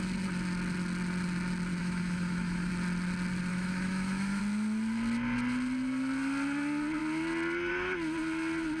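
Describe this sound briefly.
600RR sport bike's engine running hard at high revs, heard from an onboard mount with wind rush over the microphone.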